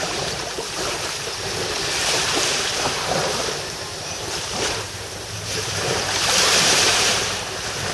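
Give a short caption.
Small waves washing gently onto a sandy beach from a calm sea.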